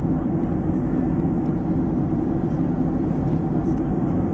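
Jet airliner cabin noise in cruise: the steady low drone of engines and rushing air, heard from inside the cabin.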